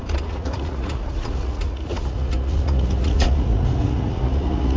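In-cab sound of a manual double-cab truck driving over a rough, broken road surface. The engine drones steadily, its note rising a little about three seconds in, and frequent sharp clunks and rattles come from the body and suspension.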